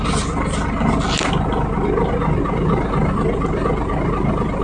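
Scania truck's diesel engine idling steadily, a low even rumble. A single sharp click about one and a half seconds in.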